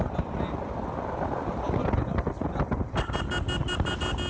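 Motorcycle riding noise, with wind buffeting the phone's microphone over the engine and road rumble. About three seconds in, a high-pitched vehicle horn beeps rapidly, about six beeps a second, for about a second and a half.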